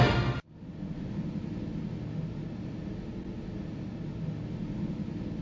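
Loud orchestral fanfare that cuts off abruptly under half a second in, followed by a steady low rumbling noise with a faint hiss.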